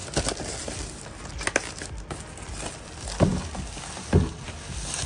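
Thin plastic wrap crinkling and crackling as it is pulled off a cardboard box, with two dull thumps about three and a half and four and a half seconds in.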